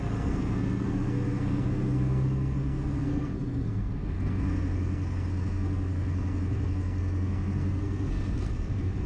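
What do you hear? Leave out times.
1997 Ford F-350 pickup engine running while the truck is driven, its pitch rising and falling with speed.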